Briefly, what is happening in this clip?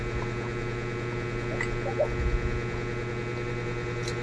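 A steady electrical hum with several fixed tones runs throughout. Now and then there are soft clicks and taps of a metal fork against a styrofoam food container.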